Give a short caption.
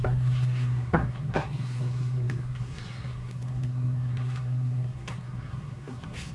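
Light clicks and knocks of the replacement UPS battery pack being handled and its connecting tabs fitted.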